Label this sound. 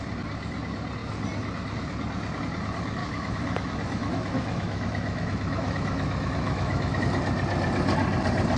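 train engine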